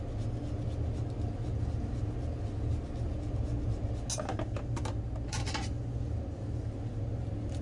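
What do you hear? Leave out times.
A steady low mechanical hum.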